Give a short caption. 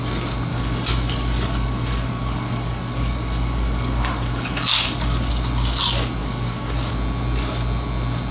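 Tortilla chips being chewed, with scattered sharp crunches.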